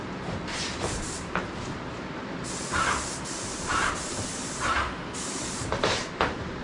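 Graco 390 airless paint sprayer's gun hissing as it sprays black paint onto a hanging shelf. It goes in bursts: a couple of short ones, then a longer pass that swells about once a second, then one more short burst near the end.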